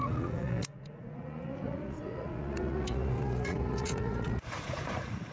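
Car engine heard from inside the cabin, its note rising steadily as the car accelerates away, after a sharp click about half a second in. Near the end it cuts off suddenly to a steady hiss.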